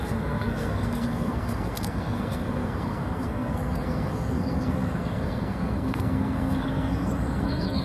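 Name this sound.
outdoor ambience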